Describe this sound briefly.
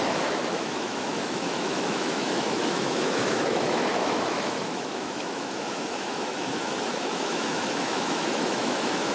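Rough Black Sea surf breaking at the shoreline and washing up the beach as foam.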